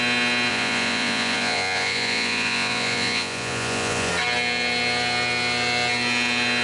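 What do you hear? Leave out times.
Tormach CNC mill end-milling a metal block, its spindle at about 7500 RPM, making a steady, many-toned machining whine.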